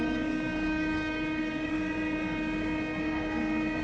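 Paris Métro MF 77 train's door warning buzzer: a single steady buzzing tone held unbroken, the signal that the doors are about to close.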